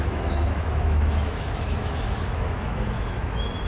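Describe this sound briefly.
Outdoor ambience: a steady low rumble with short, high bird chirps now and then.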